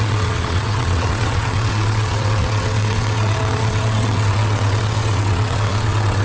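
David Brown 990 tractor's four-cylinder diesel engine running steadily with a low, even note while the tractor drives along, heard from inside the cab.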